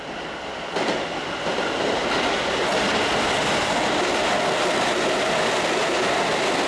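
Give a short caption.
Keisei Type 3600 electric train running through a station at speed without stopping.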